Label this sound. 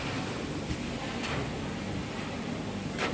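insertion machine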